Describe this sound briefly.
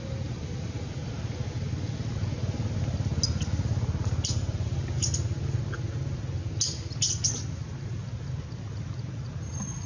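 Outdoor ambience dominated by a steady low rumble of wind on the microphone, with a few short high-pitched chirps.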